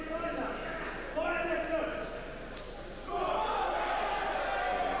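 Spectators' voices shouting long, drawn-out calls to the boxers, three times, echoing in a hall.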